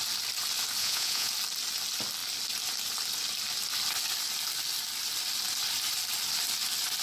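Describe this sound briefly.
Onion paste with ginger, garlic and cumin paste sizzling in hot oil in a nonstick pan as it is sautéed, stirred with a silicone spatula. A steady frying hiss with a few light taps of the spatula.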